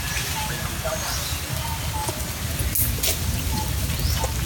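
Several short, faint chirping calls from a small animal, over a low rumble, with two sharp clicks about three seconds in.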